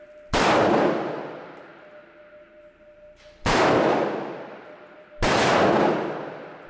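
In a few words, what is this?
rifle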